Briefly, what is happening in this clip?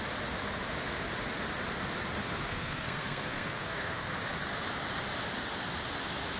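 Steady rush of falling water from a waterfall and a stream pouring over a low concrete weir.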